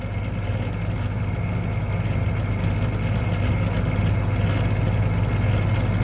Noisy vending machine
Vending machine humming all it has
Field-recording, humming, refrigeration, vending-machine